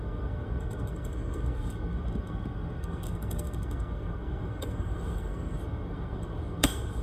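Typing on a computer keyboard: scattered light key clicks, with one sharper, louder keystroke about six and a half seconds in, over a steady low hum.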